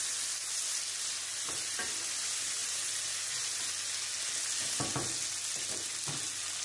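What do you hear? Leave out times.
Chicken strips, onions and red bell pepper sizzling as they fry in a frying pan, stirred with a wooden spoon that knocks against the pan a few times.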